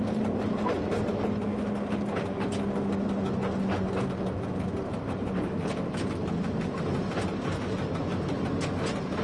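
Duro Dakovic narrow-gauge diesel railcar running along the line, heard from the front of the train: engine drone with a steady clatter of wheels over the rail joints. About a second and a half before the end, its horn starts a steady blast as it nears a level crossing.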